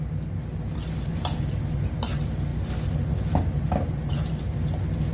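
Sauced soba noodles being tossed in a stainless steel bowl: soft wet stirring with several light clicks and scrapes of the utensil against the bowl, over a steady low hum.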